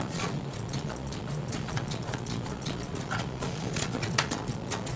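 Plastic clips and housing of a TV's rear cover clicking and creaking as the cover is flexed and worked loose by hand: a string of small, irregular clicks over a steady low hum.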